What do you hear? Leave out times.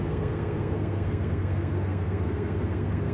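Inside the passenger cabin of a 2012 New Flyer Xcelsior XN40 CNG bus with a Cummins Westport ISL G engine and Allison B400R automatic transmission, heard under way: the engine running steadily with a faint whine that slowly climbs, and the low engine note stepping in pitch a couple of times.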